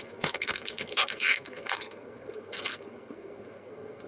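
Foil wrapper of a Pokémon Roaring Skies booster pack crinkling as it is handled and opened: a rapid run of sharp crackles for about two seconds, then one more short crinkle near three seconds.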